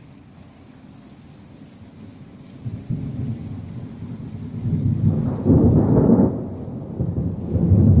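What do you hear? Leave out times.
A long roll of thunder over steady rain.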